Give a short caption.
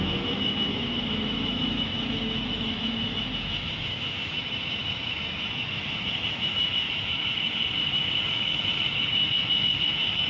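OO gauge model Class 66 locomotive running with its train of autoballaster wagons: a steady high-pitched motor and gear whine with the rolling of the wheels on the rails, growing louder as the train comes closer.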